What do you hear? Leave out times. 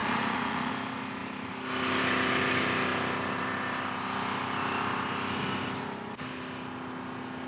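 Diesel engine of a rough-terrain mobile crane running steadily while it hoists a heavy steel piece, its speed rising and falling in several swells as the lift is worked.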